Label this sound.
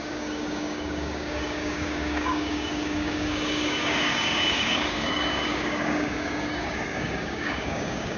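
engine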